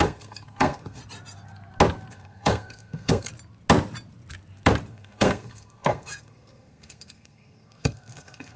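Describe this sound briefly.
Heavy cleaver striking a thick wooden chopping block, chopping shallot and lemongrass.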